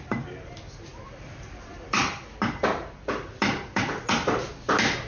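Heavy butcher's cleaver chopping through meat and bone on a round wooden chopping block: a hard chop at the start and another just after, a pause, then a quick run of about nine chops, a little over two a second.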